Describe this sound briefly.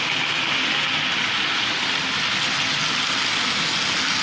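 Model armoured train running around a layout.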